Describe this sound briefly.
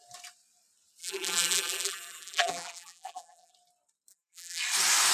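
A tempering of chillies and spices frying in hot oil in a steel kadhai, with a steel spoon stirring and scraping the pan. Later come two loud bursts of sizzling.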